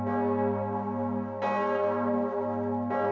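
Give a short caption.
Large bronze church bells of St. Stephen's Cathedral's south tower swinging in full peal, heard from inside the bell chamber.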